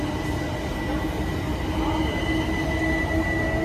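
Great Northern class 387 electric multiple unit moving past along the platform: a steady whine at several pitches from its traction equipment over a constant low rumble of wheels on rail.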